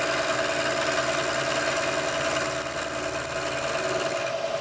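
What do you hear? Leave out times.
Vertical milling machine running steadily.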